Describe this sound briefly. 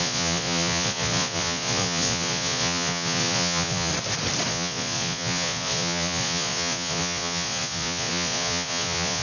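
Steady rain hissing throughout.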